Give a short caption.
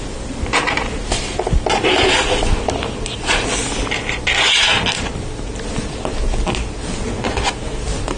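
Small plastic LEGO Technic parts clicking and scraping as they are handled and pushed together.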